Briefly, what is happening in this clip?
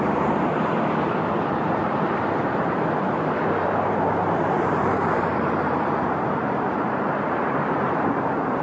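Steady rushing noise of a jet airliner's engines, growing slowly louder as the aircraft approaches, mixed with road traffic.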